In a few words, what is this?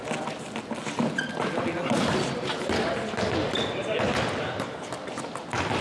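handball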